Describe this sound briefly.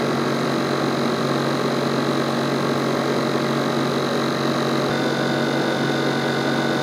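A steady hum with a few faint high tones running over it, heard inside a stopped car's cabin.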